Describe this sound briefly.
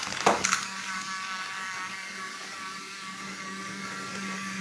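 Small electric motors and gears of battery-powered BRIO toy trains whirring steadily as they roll along wooden track.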